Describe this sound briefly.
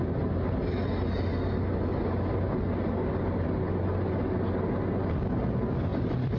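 Steady road and engine noise from a moving car, heard inside the cabin through a dashcam microphone.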